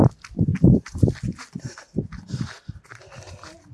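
A goat jumping and scuffling about on grass right by the microphone: a string of short, irregular rustles and knocks.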